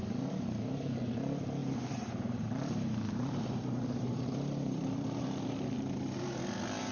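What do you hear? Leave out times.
Several vintage motorcycle engines running as the bikes ride past one after another, their pitch rising and falling as the riders open and close the throttle.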